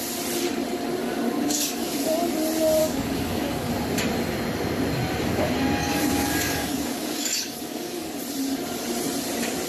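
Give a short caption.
Press brake bending machine running with a steady mechanical hum, with a few sharp metallic clinks as sheet-metal parts are handled against its tooling.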